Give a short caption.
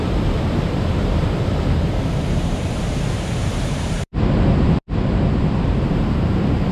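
Waterfall and rushing stream water: a steady, loud rush of falling water.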